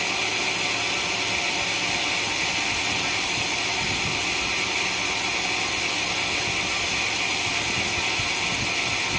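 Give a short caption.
Large band sawmill blade cutting lengthwise through a coconut-palm (glugu) log: a steady, unbroken hiss and whine of the blade in the wood.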